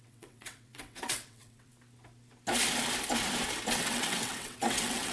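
Light clicks as a food processor's lid is fitted, then about two and a half seconds in its motor starts and runs loud and steady, chopping whole eggs in their shells with lettuce stalks. It cuts out briefly and restarts about two seconds later.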